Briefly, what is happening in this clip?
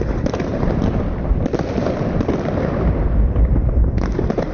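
Fireworks: a continuous rumble and crackle of many aerial shells going off.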